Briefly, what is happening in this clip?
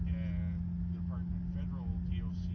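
Cabin drone of a 1990 Nissan Pulsar GTi-R's turbocharged four-cylinder engine and road noise while cruising: a constant low hum that holds one pitch, with no revving.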